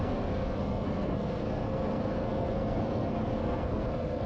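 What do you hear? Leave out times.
ATV running at a steady road speed: a constant engine drone with a held, even tone, with no revving or gear changes.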